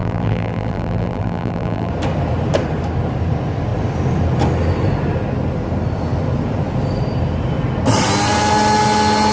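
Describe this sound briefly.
Electric motors of an automated baking vending machine running as its internal arm moves.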